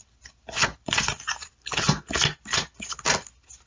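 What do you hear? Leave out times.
Tarot cards being shuffled and handled: irregular short snaps and rustles, some bunched into quick clusters.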